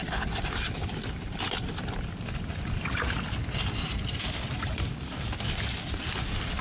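Leaves rustling and shallow muddy water sloshing as a person wades through mangrove undergrowth and pushes the plants aside by hand, with scattered small clicks and one sharper snap about one and a half seconds in.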